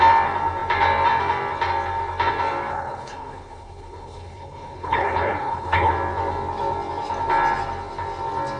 Chorillo Miraflores Valley, wind 35km/h, (ZOOM F1, stereo contact mice on fence)
The Miraflores Valley was one of the most important lithic sources of raw materials (tuff and silicified tuff) for the production of stone tools at the Isla Grande de Tierra del Fuego region. Recent archaeological research showed that the materials were transported up to 320 km away and also off shore. These rocks were recorded in archeological contexts of several small islands in the Strait ofMagellan and on the coasts of continental Patagonia, suggesting some level of interaction between terrestrial and maritime
hunter-gatherers dating back 4000-3000 years.
Región de Magallanes y de la Antártica Chilena, Chile